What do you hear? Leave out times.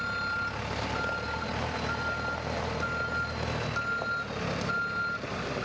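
Diesel backhoe loader engine running.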